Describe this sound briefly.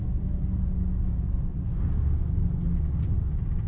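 Mercedes Actros truck heard from inside the cab while driving: a steady low drone of diesel engine and road rumble.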